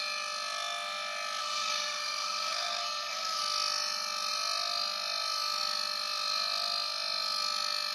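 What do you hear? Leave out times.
WSLC-160 plastic-pipe thread-cutting machine milling a thread into a plastic pipe.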